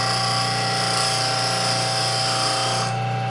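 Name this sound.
bench grinder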